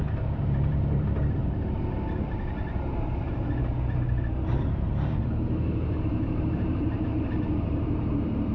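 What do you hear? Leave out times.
Peterbilt cabover semi truck's diesel engine running steadily as the truck drives slowly.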